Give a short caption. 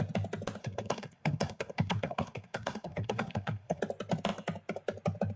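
Typing on a computer keyboard.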